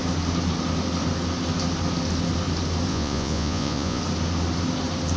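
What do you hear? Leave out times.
Steady rain falling and spattering on a rooftop terrace, an even hiss, with a low steady hum underneath.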